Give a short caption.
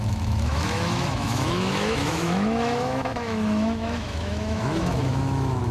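Off-road racing buggy's engine revving hard as it climbs a steep dirt hill, its pitch rising and falling again and again as the throttle is worked.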